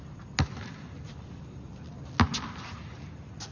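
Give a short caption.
Basketball bouncing on an outdoor hard court.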